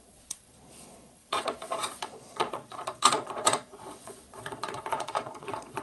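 Metal pressing die being screwed by hand into a Presslug slug press. A couple of faint clicks, then from about a second and a half in a run of irregular small metallic clicks and scrapes as the part turns in its threads.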